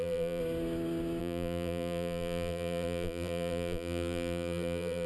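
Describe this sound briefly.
Motorcycle engine running steadily at cruising speed, heard from on the bike itself.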